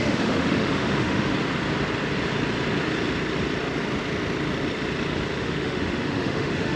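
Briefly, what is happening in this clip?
Honda Super Cub 110 Pro's small air-cooled single-cylinder four-stroke engine running at a steady, even pace, under a steady rushing noise.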